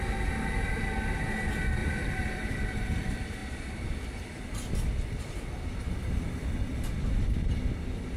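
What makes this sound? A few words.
freight train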